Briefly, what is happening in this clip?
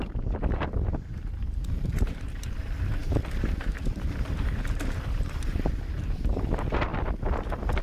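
Mountain bike riding over a rough dirt and rock trail: tyres and bike clattering over bumps, with heavy wind noise buffeting the microphone.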